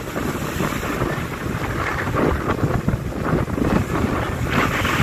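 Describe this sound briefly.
Ocean surf: waves breaking and washing up the beach, with wind buffeting the microphone.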